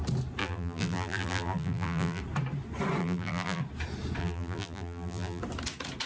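Handling noise close to the microphone: irregular knocks, clicks and rubbing over a low rumble as the recording camera or phone is picked up and turned to point downward.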